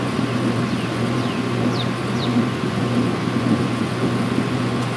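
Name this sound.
machine hum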